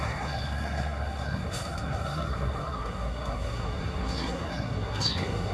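A siren whose tone slides slowly down in pitch through the whole stretch, over a steady low rumble.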